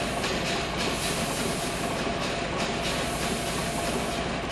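Model horizontal steam engine running: a steady hiss with rapid, even ticking from its moving parts.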